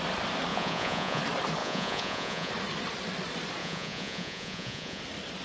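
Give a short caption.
Small woodland stream rushing over rocks.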